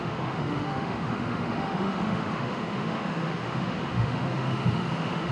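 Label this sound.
ambulance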